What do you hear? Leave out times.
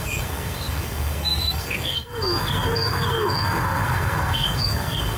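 Songbirds singing over a low wind rumble.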